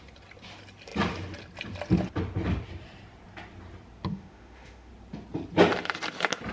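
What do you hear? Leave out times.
Kitchen handling sounds as smoothie ingredients go into a plastic blender cup: liquid poured in and containers set down and knocked on a wooden worktop, in a series of short irregular clatters. The blender motor is not running.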